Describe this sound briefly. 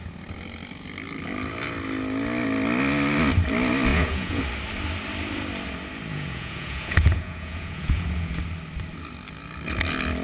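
Yamaha YZ250F four-stroke single-cylinder dirt bike engine, heard from a helmet camera, revving up and falling back again and again as the rider accelerates and shifts, with wind rush on the microphone. Several sharp knocks stand out above the engine.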